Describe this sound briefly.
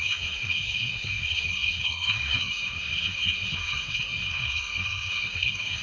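Night insects, crickets, chirping: a steady high trill with a rhythmic pulsed chirp over it, and a faint low rumble underneath.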